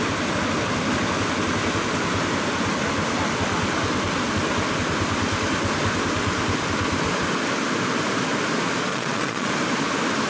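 River water rushing steadily over stones and shallow rapids, an even hiss, with a low fluttering rumble that fades out about six and a half seconds in.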